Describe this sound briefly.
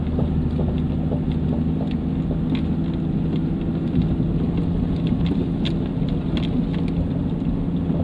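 Off-road 4x4 heard from inside the cab, its engine running steadily under load while the tyres crunch over dry dirt, stones and leaves with many clicks and cabin rattles.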